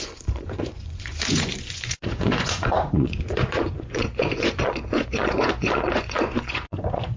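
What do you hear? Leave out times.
Close-miked eating of fried chicken drumsticks in sauce and cheese sauce: crunchy bites into the crust and wet, sticky chewing, in irregular clusters. The sound breaks off abruptly a few times where stretches are cut together.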